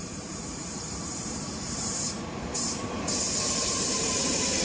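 Passenger train moving through the station: a loud steady hiss that cuts out sharply twice near the middle, over a faint steady whine.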